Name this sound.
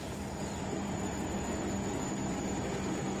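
diesel locomotive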